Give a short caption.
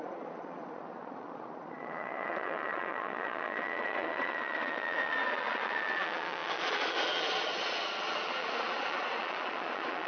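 Twin-engine jet airliners passing low overhead on final approach.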